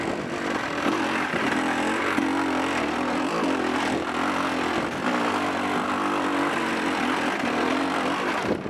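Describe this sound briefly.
Enduro dirt bike engine ridden over rough rocky trail, its revs rising and falling constantly as the throttle is worked, with rattling and wind noise close to the rider.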